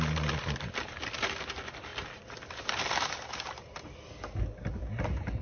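A brown paper bag puppet crinkling and rustling as a hand works its flap mouth, then a few dull bumps about two-thirds of the way through.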